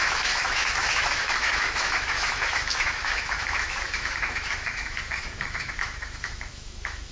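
Audience applause, a dense patter of many hands clapping that gradually fades out over the last couple of seconds.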